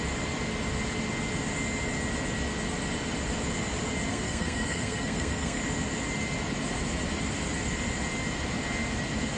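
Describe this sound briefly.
Multi-station rotogravure printing press running: a steady, loud machine drone with a constant high whine through it.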